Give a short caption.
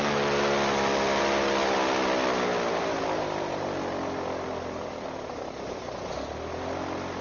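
Airboat engine and propeller heard from on board.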